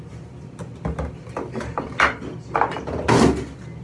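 Hair supplies being handled: a hairbrush and bottles knocking, making a handful of sharp knocks and clatters, the loudest and longest near the end.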